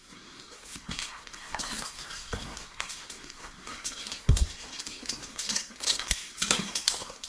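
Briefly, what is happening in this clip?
Caving rope gear being handled: metal carabiners clinking and clicking against each other and the rope.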